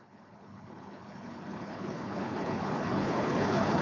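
A steady hiss of noise that grows gradually louder over about four seconds.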